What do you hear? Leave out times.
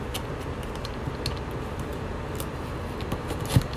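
A utility knife slitting and the shrink wrap being pulled off a cardboard hockey card hobby box, with scattered scrapes, rubs and small clicks as the box is handled and turned.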